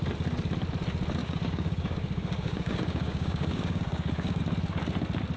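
Small engines running slowly and steadily with a rapid, even putter, from a go-kart and the utility vehicle following it along a gravel track.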